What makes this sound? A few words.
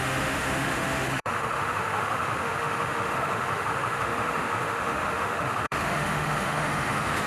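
fire engine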